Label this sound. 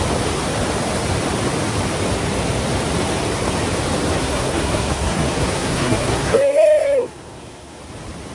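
river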